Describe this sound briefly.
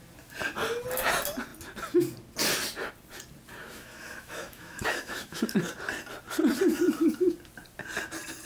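Laughter in short broken bursts with breaths between.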